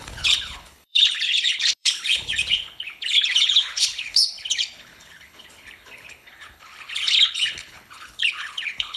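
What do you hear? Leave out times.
Budgerigars chattering and chirping in quick, warbling runs.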